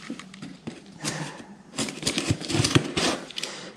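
Hands handling a cardboard shipping box: an irregular run of soft scrapes, rubs and light taps of the cardboard, with a pocket knife brought to the packing tape near the end.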